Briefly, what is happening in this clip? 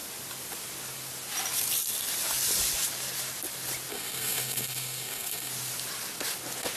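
A zipper and the nylon fabric of a camping hammock being worked by hand, rustling and zipping in irregular spurts.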